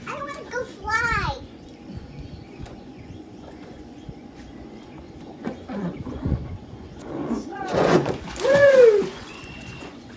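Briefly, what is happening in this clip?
Swimming-pool water splashing and lapping as a child jumps in and swims.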